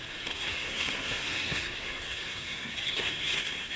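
Small waves washing and lapping among shoreline boulders: a steady watery hiss with a few brief splashes.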